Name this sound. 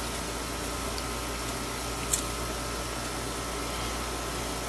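background hum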